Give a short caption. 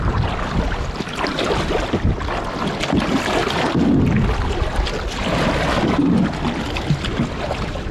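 Choppy lake water slapping and splashing against a paddleboard, with irregular splashes and wind buffeting the microphone.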